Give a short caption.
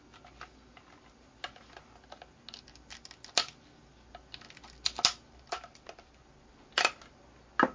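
Irregular clicks and knocks from a Dyson SV10 cordless vacuum's motor unit being taken apart by hand.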